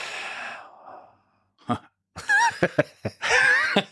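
A man lets out a long, breathy sigh, then laughs in short bursts with a wavering pitch.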